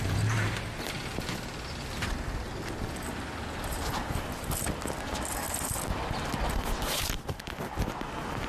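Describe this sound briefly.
Handling noise of a rider sorting out gear at a parked scooter: scattered clicks and rustles.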